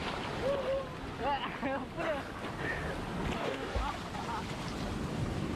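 Fast-flowing stream water rushing and splashing around a person sliding head-first through the current, steady throughout. Short shouted voice calls break in over the water several times.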